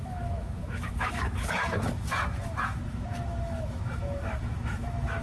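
Dogs playing, a husky and a great Pyrenees: a few short sharp sounds between one and two and a half seconds in, then soft drawn-out whines, repeated several times.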